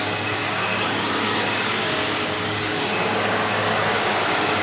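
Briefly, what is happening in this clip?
Sebo X4 upright vacuum cleaner running steadily as it is pushed over carpet, a rushing motor sound with a steady high whine on top.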